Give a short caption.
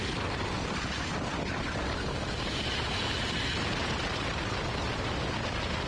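Go-kart engine running on track, a loud, steady drone heavy in rumble.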